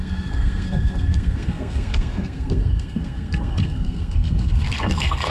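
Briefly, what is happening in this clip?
Water lapping and sloshing against a kayak hull, over a steady low wind rumble on the microphone, with occasional small knocks.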